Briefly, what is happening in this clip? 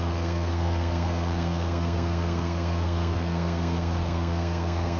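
Cessna 172's piston engine and propeller droning steadily in cruise flight, a deep hum with steady overtones that holds unchanged throughout.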